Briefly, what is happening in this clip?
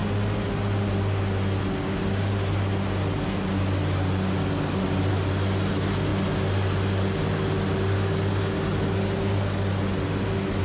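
A machine running steadily and loudly, with a deep even hum and a higher steady tone over a wash of noise.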